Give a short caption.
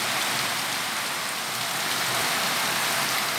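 Heavy rain pouring steadily onto banana and papaya leaves.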